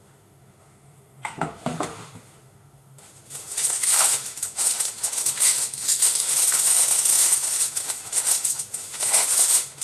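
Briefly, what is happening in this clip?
Crumpled aluminium foil sealing a pot being peeled back by hand, crinkling and crackling.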